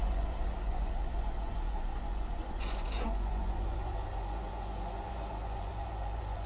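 2015 Jeep Wrangler JK running, heard from beneath the rear axle: a steady low drone with a short scraping noise about two and a half seconds in. It is the groaning that came with shifting, mainly into reverse, which replacing the brakes and rotors cured.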